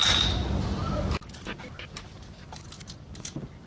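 A sharp metallic click with a brief ring from a ratchet wrench on the diesel injectors, then faint clicks and clinks of tools and metal parts being handled. A low hum cuts off about one and a half seconds in.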